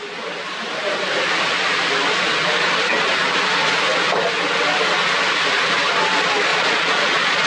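Steady rushing hiss that builds up over the first second and then holds, with a couple of faint clicks about three and four seconds in.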